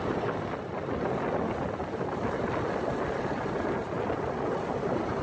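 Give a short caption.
Wind rushing over the microphone of a moving motorcycle, a steady loud rush with the bike's engine running beneath it.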